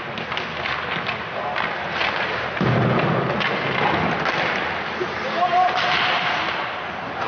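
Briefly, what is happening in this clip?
Live rink sound of an ice hockey game: skates scraping and sticks and puck clacking in quick, irregular knocks, with voices calling out.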